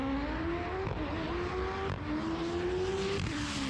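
Drag race car accelerating hard down the strip, its engine pitch climbing steadily and dropping sharply at gear shifts, once about two seconds in and again near the end.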